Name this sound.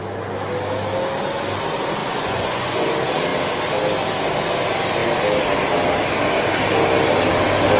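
vacuum cleaner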